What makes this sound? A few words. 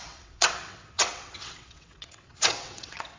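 slime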